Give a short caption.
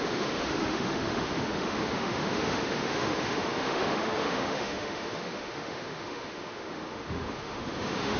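Ocean surf breaking and washing over rocks along a rocky shore.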